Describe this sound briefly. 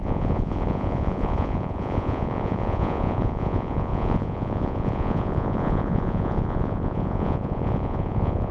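Strong wind buffeting the microphone.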